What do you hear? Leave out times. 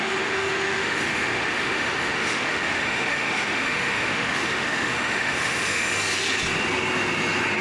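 Thomas washing vacuum cleaner running steadily while its upholstery nozzle extracts over a wet fabric chair seat, its motor hum shifting slightly in pitch now and then. Several brief hissing surges come through.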